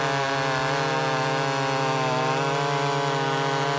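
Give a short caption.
Two ported, muffler-modded chainsaws, an Echo CS-590 and a Wemars 6220, running flat out while cutting through log rounds at the same time. Their engine notes dip and recover over and over as the chains load up in the wood.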